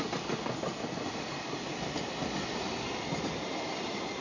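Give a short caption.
Container wagons of a long freight train passing at speed, wheels clattering over the rail joints, with a few brief high-pitched squeals.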